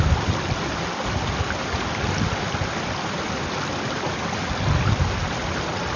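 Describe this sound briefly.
Steady rushing of water flowing in a drainage ditch.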